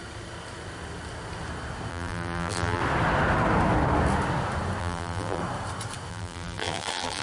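A low rushing sound that swells up, peaks about halfway through and fades away over some four seconds: a vehicle passing by. Near the end come light metallic clicks and rattles of thin steel oil-ring rails being handled.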